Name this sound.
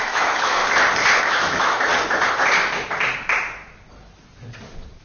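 applause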